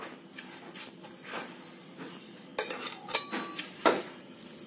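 Metal spatula scraping and tapping on a nonstick frying pan, then clanking knocks of the pan being turned upside down onto a gas burner, with a brief metallic ring in the middle and the loudest knock about four seconds in.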